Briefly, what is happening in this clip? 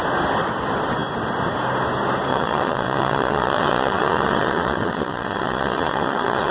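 Freight train of tank cars rolling past, a steady rumble of wheels on the rails.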